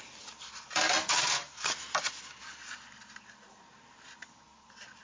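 A brief clatter of small hard objects set down on a work table about half a second in, followed by two sharper knocks, then faint handling noise.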